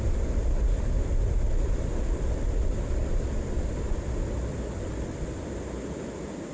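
Wind rumbling on the camera's microphone, a low, uneven buffeting that eases off over the last couple of seconds.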